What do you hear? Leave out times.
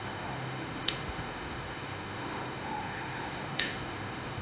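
Nail nippers snapping through a thick, horn-like overgrown toenail: about six sharp cracks spread out.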